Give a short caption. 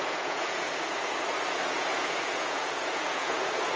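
Many Concept2 rowing machines' air-resistance flywheels spinning together in a continuous, even rush of air as the rowers pull steady strokes.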